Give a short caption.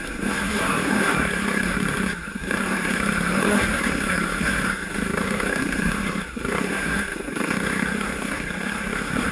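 Yamaha YZ250F dirt bike's single-cylinder four-stroke engine running and revving on a rough rocky trail, with scattered knocks and clatter as the bike bounces over stones.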